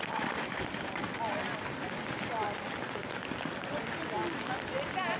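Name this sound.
horse hooves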